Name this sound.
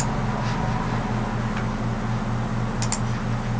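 mouse and keyboard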